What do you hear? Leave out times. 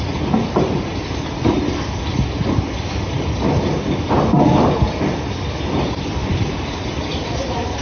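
Heavy toilet casting mold sections knocking as they are lifted and set down.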